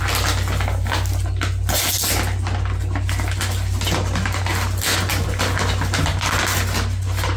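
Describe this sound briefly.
Plastic dog-treat pouch crinkling and rustling as it is handled and opened, in short irregular bursts.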